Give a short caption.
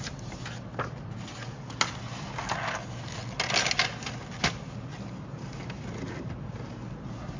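Plastic model kit parts clicking and rattling against each other and the cardboard box as they are handled. There are scattered single clicks.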